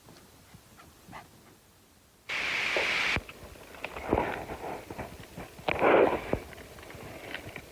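Terrier pups scrambling over a pile of dead branches: dry sticks crackling and snapping under their feet, loudest about five and a half seconds in. A short burst of hiss about two and a half seconds in.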